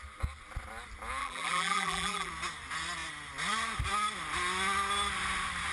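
Motocross bike engine revving hard under the rider, its pitch climbing, dropping sharply a little past three and a half seconds in, then climbing again as the throttle and gears change. Low irregular thumps from wind buffeting the helmet-mounted microphone run underneath.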